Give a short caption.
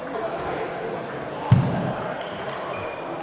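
Table tennis ball clicking off bats and table in irregular rallies, with a steady babble of voices and occasional low thumps, echoing in a large sports hall.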